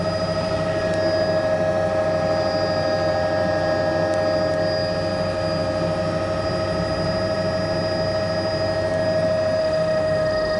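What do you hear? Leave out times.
Bell 206 JetRanger helicopter heard from inside the cabin while landing: the Allison 250 turbine gives a steady high whine over the rotor noise.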